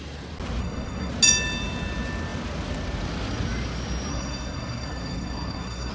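Tram-stop traffic noise with a single bright ding about a second in, ringing for about a second: a tram's bell. Toward the end a tram's electric drive whines, a thin high tone with a fainter tone gliding upward in pitch as the tram moves.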